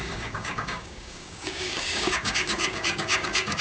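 A paper scratchcard's scratch-off panel being scraped off by hand. It is faint at first, then from about one and a half seconds in comes a run of quick, evenly repeated scratching strokes.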